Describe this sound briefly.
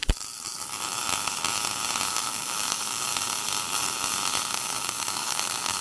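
MIG welder arc crackling steadily as a sleeve is welded into the eye of a dozer hydraulic cylinder rod.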